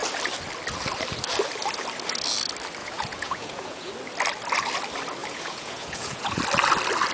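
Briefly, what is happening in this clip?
A large hooked fish thrashing and splashing at the water's surface close to the bank while it is still fighting the line, in irregular splashes.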